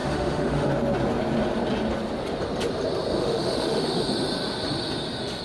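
Nottingham Express Transit tram running close past on street track, with a steady high wheel squeal over the rumble of the wheels and a sharp click about two and a half seconds in. The sound eases off near the end as the tram moves away.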